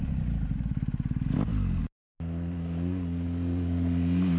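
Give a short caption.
BMW R 1250 GS's 1254 cc boxer twin through an Akrapovič exhaust with the dB killers removed, running and being revved: steady stretches alternate with throttle blips whose pitch rises and falls back. The sound comes in several short pieces, each ending in an abrupt cut.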